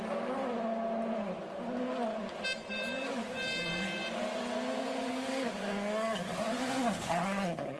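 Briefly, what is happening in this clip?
A rally car's turbocharged engine revving hard without a break.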